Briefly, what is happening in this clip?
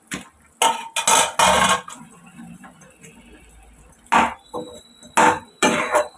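Spatula knocking and scraping against a nonstick kadai as bread slices are turned in hot, sizzling frying fat.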